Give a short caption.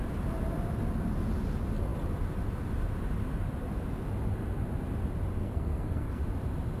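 Steady city street noise heard from a moving bicycle: a continuous low rumble of traffic and wind with no distinct events.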